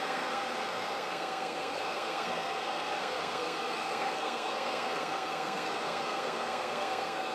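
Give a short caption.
Hand-held hair dryer running steadily, a loud rush of air with a steady motor whine, its nozzle pressed into a coiled bundle of damp cloth.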